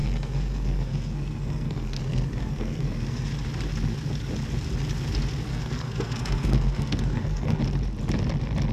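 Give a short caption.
Road bike ridden fast on a rough unpaved gravel and dirt path: wind rush on the bike-mounted camera's microphone and tyres rolling over the rough surface, with many small clicks and rattles from the bike.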